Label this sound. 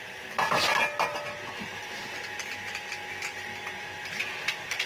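exhaust muffler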